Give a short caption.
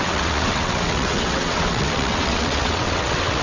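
Off-road vehicle engine running at low revs under a loud, steady rushing noise.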